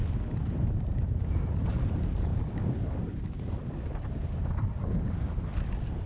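Wind buffeting the camera's microphone while skiing downhill, a steady heavy rumble, with the hiss and scrape of skis carving on packed snow.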